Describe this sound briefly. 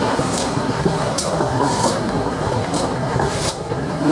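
GWR 1400-class 0-4-2T tank engine and its autocoach running past.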